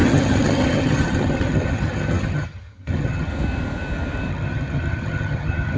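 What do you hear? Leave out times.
Union Pacific manifest freight train passing over the crossing.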